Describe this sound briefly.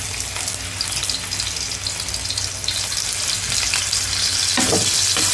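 Garlic cloves sizzling in hot oil in a frying pan, a steady hiss.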